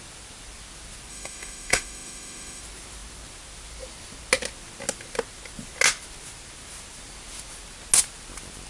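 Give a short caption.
Scattered sharp plastic clicks and light taps as an HTC Wildfire S is handled and put back together: the battery is fitted and the back cover pressed on, its clips snapping into place.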